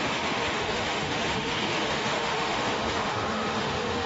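A field of two-stroke racing kart engines buzzing steadily at a distance, a faint, even drone.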